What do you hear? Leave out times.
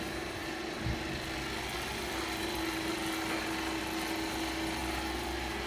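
Vacuum pump of a short path wiped film distillation unit running with a steady hum and a fainter high whine, over an even mechanical noise. There are a couple of faint knocks along the way.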